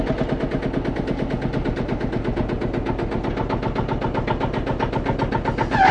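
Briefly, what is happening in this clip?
Field Marshall tractor's single-cylinder two-stroke diesel running with a fast, even beat of sharp exhaust pops as the tractor is driven slowly.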